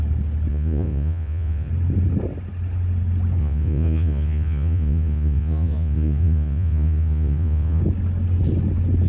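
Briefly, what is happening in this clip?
Motorboat engine running steadily with a low drone, with indistinct voices over it.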